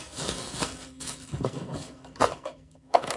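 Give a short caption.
Clear plastic bags crinkling and rustling as items are pulled out of a cardboard box.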